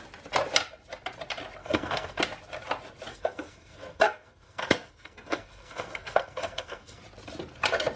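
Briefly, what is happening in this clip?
Hard plastic engine-bay case being worked into place over the coil packs by hand, giving a series of irregular clicks, knocks and clattering rattles.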